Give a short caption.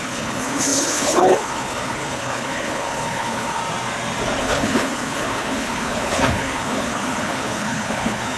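Steady whirring of a household appliance running in the room.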